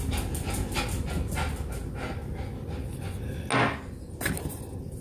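A dog panting quickly, about three breaths a second. A little under three and a half seconds in comes one sharp knock, as a small product box is set down on the table, then a lighter tap.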